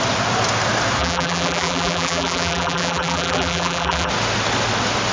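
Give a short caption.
Heavy summer downpour: a steady hiss of rain, with a few sharp ticks.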